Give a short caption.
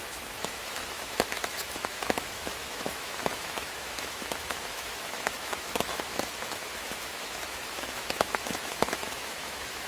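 Light rain falling steadily through the night, with scattered single drops ticking close by at irregular moments.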